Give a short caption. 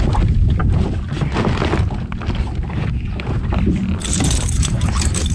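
Wind buffeting the microphone on the open bow of a bass boat, a steady low rumble.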